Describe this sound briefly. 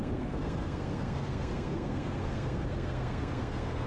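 Motorcycle riding at speed, heard from the rider: steady wind noise over the microphone with the engine running underneath.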